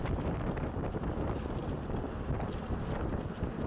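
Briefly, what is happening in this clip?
Travel noise from a moving road vehicle: a steady rumble with frequent small knocks and rattles.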